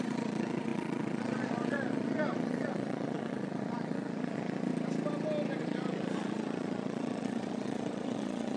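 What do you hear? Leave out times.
KTM 300 two-stroke dirt bike engine running at a steady idle, its pitch holding level.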